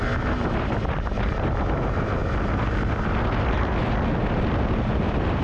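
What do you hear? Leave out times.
Yamaha R15 motorcycle's single-cylinder engine running as the bike is ridden through traffic, its pitch rising and falling with the throttle, under steady wind noise on the microphone.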